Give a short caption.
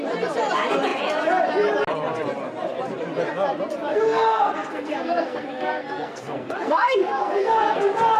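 Many spectators talking and calling out over one another close to the microphone, a steady mixed chatter of voices.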